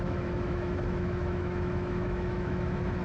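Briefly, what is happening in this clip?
Toyota Vios's 1.5-litre 2NR engine with an aftermarket exhaust running hard at high revs near 200 km/h, heard from inside the cabin over heavy wind and road noise.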